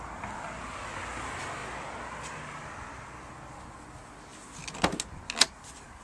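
A steady outdoor rush that slowly fades, then a few sharp knocks about four and a half seconds in.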